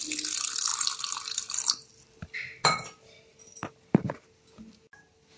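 Water poured into a steel mixer-grinder jar of ground chutney mixture, a splashing pour that stops about two seconds in. A few sharp knocks follow, the loudest about four seconds in.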